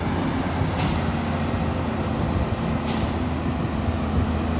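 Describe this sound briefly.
Diesel power pack of a self-propelled modular transporter running steadily with a low drone.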